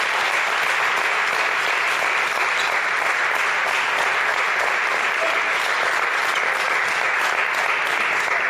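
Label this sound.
audience applause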